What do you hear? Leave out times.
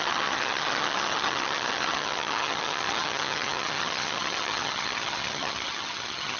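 Shallow river running over stones.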